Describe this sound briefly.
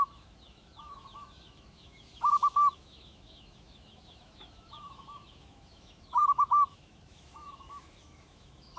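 Zebra dove (perkutut) singing.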